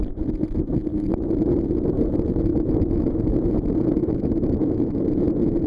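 Steady, muffled rush of wind and water as a kneeboard is towed at speed across a speedboat's wake, heard from a chest-mounted camera.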